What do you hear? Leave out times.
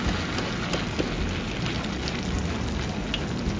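Fresh corn batter frying in hot oil in a pan: a steady sizzle with many small crackling pops.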